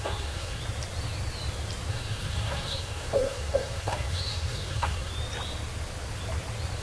Wharton State Forest, NJ, USA - Bogs of Friendship, Part Three
Dawn settles in along a quiet bog in Friendship.
Chatsworth, NJ, USA, 30 July 2007